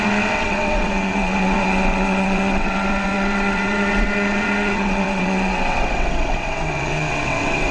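Suzuki sport motorcycle's engine running steadily at road speed, heard from the rider's seat under a rush of wind noise. About six seconds in, the engine note drops to a lower pitch as the revs fall.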